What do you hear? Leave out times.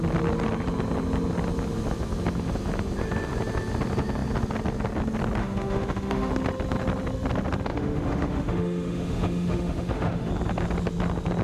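KTM 890 Adventure's parallel-twin engine running under way, its pitch holding steady for stretches and stepping up or down now and then, under loud wind noise on the microphone.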